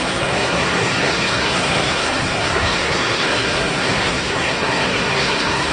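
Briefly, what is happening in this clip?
Freight train of covered hopper cars rolling past at close range: a steady rumble and clatter of steel wheels on the rails, with a thin, steady wheel squeal.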